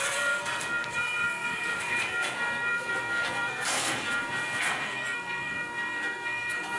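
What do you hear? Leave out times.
Freight cars rolling past on the rails with clicking wheels, under several steady high-pitched tones.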